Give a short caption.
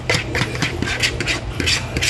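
Hands crumbling cheese and mixing it with chopped spinach in a bowl: a quick, uneven run of small crackles and rubs.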